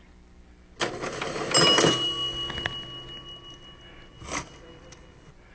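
Cash register bell: a brief mechanical rattle about a second in, then a single sharp ding that rings on and fades over a few seconds.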